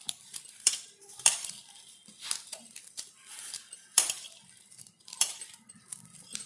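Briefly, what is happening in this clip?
Hand kneading a wheat-flour and jaggery batter in a stainless steel bowl: irregular sharp clinks and knocks of hand and bangles against the steel bowl, a dozen or so.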